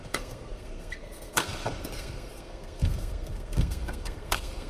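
Badminton rally: rackets striking a shuttlecock, a sharp crack every second or so, in a reverberant hall. Court shoes squeak and thud with the players' footwork between the shots.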